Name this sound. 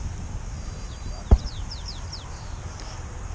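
wind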